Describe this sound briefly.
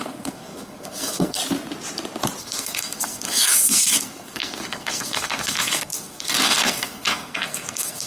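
Paper protective wrap being peeled and torn off a new Apple iPad during unboxing, with crinkling and small taps and clicks from the cardboard box and tablet being handled. The tearing comes in several short bursts.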